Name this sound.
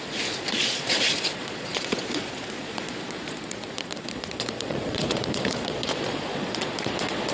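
campfire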